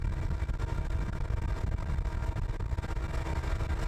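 Steady loud low rumble of a moving road vehicle keeping pace alongside a freight train: road and wind noise mixed with the running diesel locomotive beside it.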